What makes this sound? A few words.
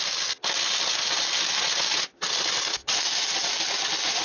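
welder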